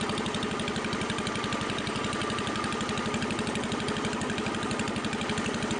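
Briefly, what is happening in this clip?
SS14 garden tractor engine running with no throttle in third gear, its exhaust firing in a steady run of rapid, even pulses through a new upright exhaust stack.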